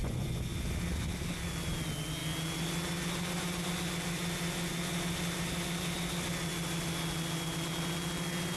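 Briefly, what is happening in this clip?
Quadcopter drone's propeller motors humming steadily.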